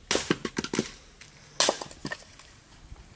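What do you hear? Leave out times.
Scattered knocks and clinks of cooking work: utensils, dishes and pans being handled, in irregular single hits and short clusters of sharp impacts.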